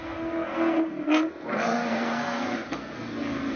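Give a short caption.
Modified Ford Mustang Shelby GT500's supercharged V8 accelerating hard, its revs climbing again and again with abrupt breaks between the climbs.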